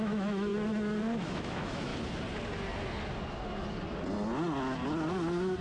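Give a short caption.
A 125cc two-stroke motocross bike engine racing, its pitch rising and falling again and again as the throttle is opened and closed, with a few sharp revs up.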